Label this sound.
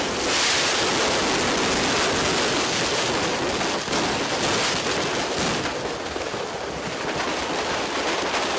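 fireworks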